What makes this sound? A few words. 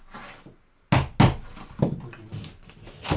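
wooden door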